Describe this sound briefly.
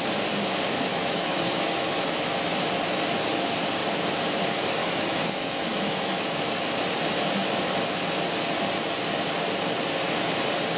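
Steady rushing noise of a running fan-type motor, with a constant hum in it and no change in level.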